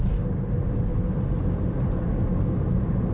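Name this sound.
car interior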